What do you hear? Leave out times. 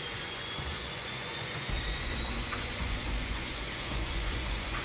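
Daher Kodiak 900's Pratt & Whitney PT6A-140A turboprop running.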